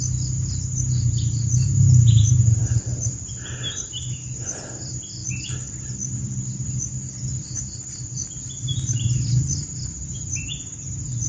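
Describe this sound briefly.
Forest ambience: insects trill steadily at a high pitch while birds give scattered short chirps over a low rumble that comes and goes, with soft rustles.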